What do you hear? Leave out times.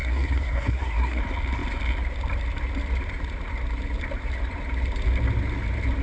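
Motorboat running on the water: a steady low engine rumble mixed with the rush of water and wind on the microphone.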